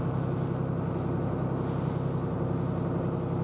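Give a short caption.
Small ferry boat's engine running steadily under way, with water rushing and splashing along the hull in a choppy swell.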